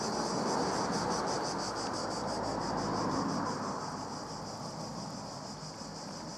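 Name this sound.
cicada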